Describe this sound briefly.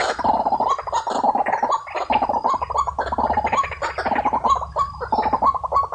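White-breasted waterhen calling.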